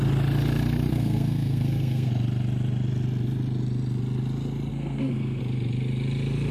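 Small off-road motorbike engine running with a steady drone, its pitch holding fairly even.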